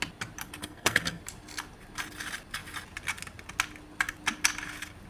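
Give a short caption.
Irregular small clicks and taps of hard plastic alarm-clock casing parts being handled and fitted together.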